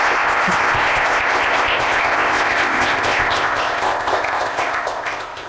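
Audience applauding, a dense steady clatter of many hands that thins and fades out near the end.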